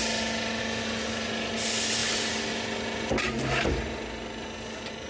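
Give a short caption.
Metal fence panel roll forming machine running with a steady hum while its flying-cut die cuts the formed steel profile.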